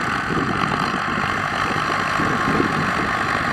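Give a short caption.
Ford 6600 tractors' three-cylinder diesel engines running steadily as they push soil with front blades.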